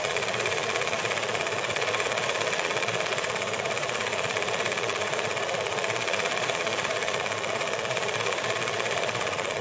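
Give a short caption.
8mm film projector running: a steady mechanical whir and hum of its motor and film transport that never changes.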